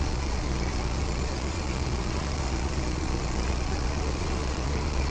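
Steady low rumble and rush of a vessel under way at sea: engine drone with water washing past the hull.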